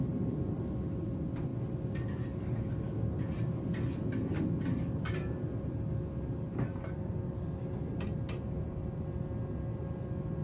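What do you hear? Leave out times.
A steel ladle scraping and clanking against a large wok as fried Hokkien mee is tossed, over the steady low rumble and hum of the stall's wok burner.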